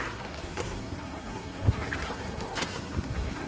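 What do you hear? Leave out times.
A paddle dipping into river water in a few soft, irregular splashes, over steady outdoor ambience with wind on the microphone.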